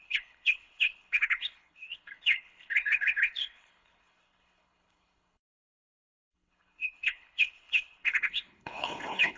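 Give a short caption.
A bird chirping.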